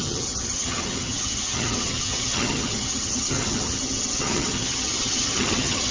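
Steam locomotive No. 2 'Lilly Belle' working at the station: a steady hiss and hum with a soft rhythmic puff about once a second.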